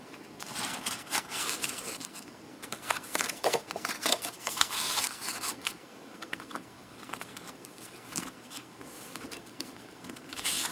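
Paper and cardstock rustling and sliding as tags are pulled from and pushed back into the pockets of a handmade mini album and its pages are turned; faint, irregular scrapes and rustles.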